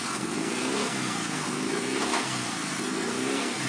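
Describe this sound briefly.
Freshly built Steyr Puch 750 air-cooled flat-twin engine on its first start.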